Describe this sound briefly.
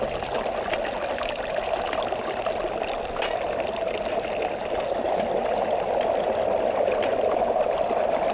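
Steady rush of a shallow rocky river, with a few brief light clinks of metal camp cookware being handled.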